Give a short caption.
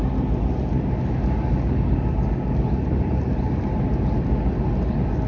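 Large container ship passing close, its engine giving a steady low drone with a constant hum.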